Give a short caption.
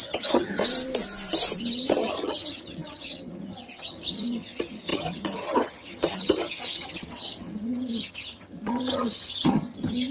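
Pigeons cooing over and over, each coo a short low rising-and-falling note, with small birds chirping high above them. Several sharp clinks of metal cookware cut in.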